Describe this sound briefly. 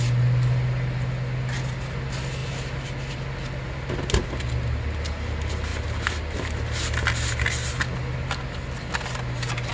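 Paper and card rustling and scraping as a handmade junk journal's pages, pockets and tucked ephemera are handled, with scattered small crinkles and clicks.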